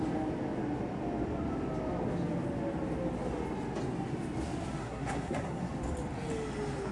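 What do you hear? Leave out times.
Kintetsu 6413 series electric train heard from inside the car, its motor whine falling steadily in pitch as it slows into a station, over the running noise of the wheels.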